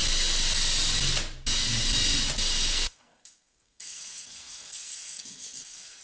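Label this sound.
cordless drill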